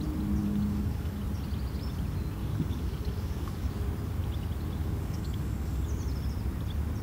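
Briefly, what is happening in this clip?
Outdoor ambience: a steady low rumble with faint, scattered high-pitched chirps.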